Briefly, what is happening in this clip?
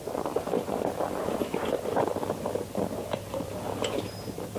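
Solid rubber tube being pushed by hand into a bicycle tyre on its rim: irregular rubbing and handling noise with scattered light knocks and clicks.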